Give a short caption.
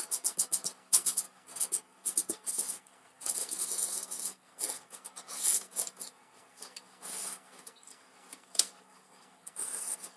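Felt-tip marker scratching across paper in quick, irregular strokes, in short runs with brief pauses, as lines are sketched.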